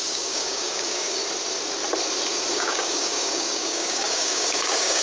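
Steady hiss of steam from a live-steam gauge 1 model locomotive's own blower, drawing the fire up while it raises steam, with a few faint ticks.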